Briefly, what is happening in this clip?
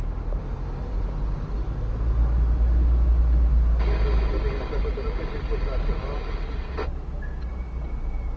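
Low rumble of a car's engine and road noise heard from inside the cabin as the car creeps forward in slow traffic, swelling a few times as it moves off. Stretches of muffled talk come and go over it.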